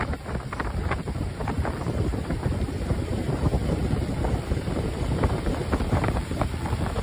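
A 2000 Rinker Fiesta Vee 270 cruiser running fast on open water: wind buffets the microphone over the rush of water and churning wake, with irregular gusty bursts.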